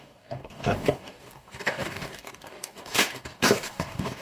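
Cardboard trading-card boxes being handled and opened by hand: a string of light knocks and taps, with crinkling of the packaging, the sharpest snap about three seconds in.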